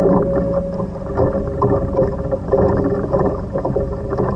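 Small waves lapping against a canoe hull: soft, irregular little slaps and splashes, with a faint steady hum underneath.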